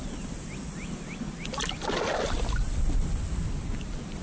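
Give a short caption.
Water sloshing and splashing around a float tube.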